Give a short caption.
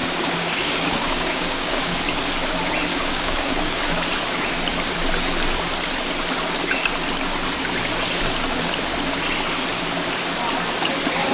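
Shallow rocky stream flowing steadily, water rushing and trickling over stones.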